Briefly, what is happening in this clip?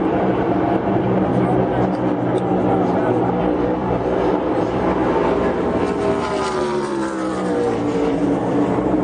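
A pack of NASCAR Cup Series stock cars' V8 engines running at speed as they pass close together.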